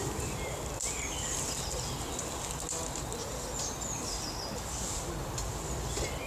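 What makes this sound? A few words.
bird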